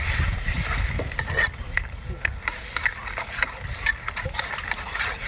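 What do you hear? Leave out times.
Seafood sizzling in a hot wok over a gas burner, freshly doused with vinegar and cooking wine, while a metal ladle stirs it, scraping and clinking against the wok.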